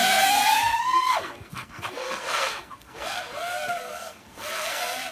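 FPV racing quadcopter's brushless motors and propellers whining under throttle. The pitch climbs for about a second and a half, then drops away, followed by several shorter rise-and-fall throttle blips.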